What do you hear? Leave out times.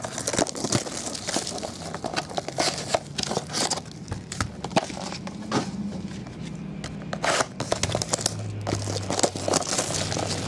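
Foil trading-card packs and their cardboard box being handled and unpacked: irregular crinkling and rustling of foil wrappers with sharp taps and clicks of packs and box against the table.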